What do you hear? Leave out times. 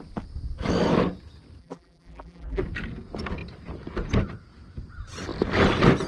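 Electric motor and gears of an Element RC Enduro Trailwalker, a small radio-controlled scale crawler truck, whining in short bursts as the throttle comes on and off while it climbs over rocks. Dry leaf litter crunches loudly now and then.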